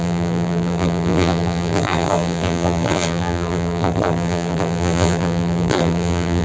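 Sharp plastic clicks and knocks of a scooter's body panels being handled and worked loose by hand, about six of them, the loudest about two seconds in and near the end, over a steady low hum.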